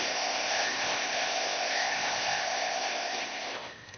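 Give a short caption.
Thermomix food processor running fast with ice cubes rattling and being chopped in the lemonade in its bowl.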